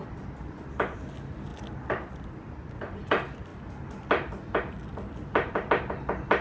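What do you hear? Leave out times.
A clear plastic protractor being shifted and lined up by hand on paper over a desk, giving irregular light clicks and taps, some in quick runs of several.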